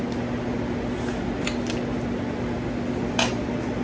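Soft chewing with a few small mouth clicks while eating spaghetti and meatballs, one sharper click about three and a half seconds in, over a steady low hum.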